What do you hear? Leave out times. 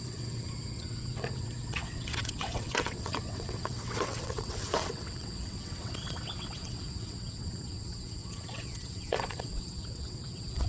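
Hands scooping and splashing in shallow water, with about half a dozen sharp clacks as snails are dropped into a plastic basin. Insects call steadily in a high, even drone throughout.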